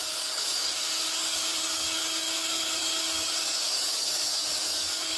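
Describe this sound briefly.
Cordless drill running steadily as it bores a sap tap hole into a birch trunk.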